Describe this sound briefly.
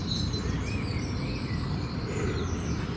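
Dawn chorus of several songbirds, clear whistles and rapid trills from more than one bird, over a low steady background rumble.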